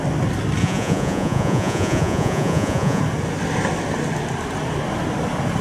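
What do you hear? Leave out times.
Steady low rumbling rush of a large fire burning at a solid rocket motor test stand, where the Epsilon S motor has just exploded during a static firing.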